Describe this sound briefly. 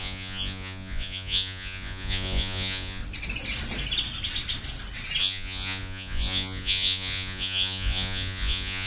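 A roomful of caged canaries and European goldfinches chirping and twittering together without pause, with wings fluttering now and then.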